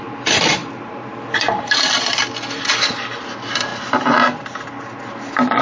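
Large 3D-printed plastic fan housing being lifted off the printer bed and handled: a string of irregular short knocks, clatters and scrapes of hard plastic, over a low steady hum.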